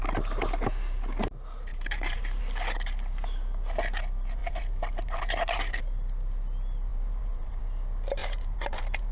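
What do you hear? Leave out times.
A wooden pestle mashing crushed mouse and chokecherries in a tin can: a rapid run of wet, crunching strikes.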